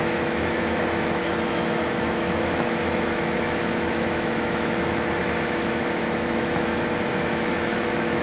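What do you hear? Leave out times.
Steady machine hum made of several constant tones over a noisy background.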